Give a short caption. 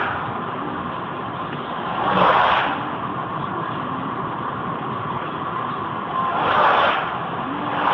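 Steady road and engine noise inside a car cruising at about 80 km/h, picked up by a dashcam microphone.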